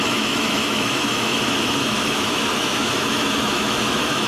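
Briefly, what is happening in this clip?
Oxy-acetylene powder spray-welding torch burning with a steady hiss while spraying metal powder onto a shaft.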